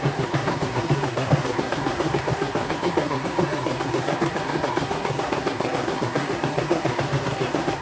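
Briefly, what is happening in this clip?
CNY E960 embroidery machine stitching a design in its hoop: a steady, fast run of needle strokes at an even pace.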